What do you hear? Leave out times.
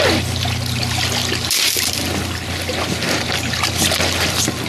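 Water trickling and sloshing around a kayak as it is paddled in to land.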